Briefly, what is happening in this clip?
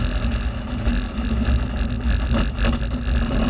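Glider's single main wheel rolling over a grass strip after touchdown: a loud, steady rumble and rattle through the airframe that starts suddenly.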